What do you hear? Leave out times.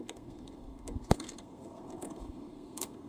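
Small metallic clicks and taps of hands handling the lawnmower's control cables and handlebar fittings.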